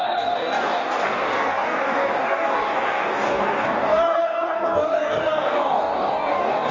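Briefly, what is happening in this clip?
Basketball game sounds in a gym: a ball bouncing on the hardwood floor during play, under continuous unclear voices from players and spectators.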